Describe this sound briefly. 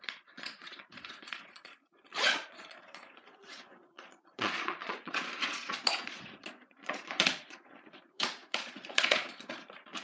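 Small school supplies being handled: plastic packaging crinkling and small items clicking and tapping against each other in many short, irregular sounds.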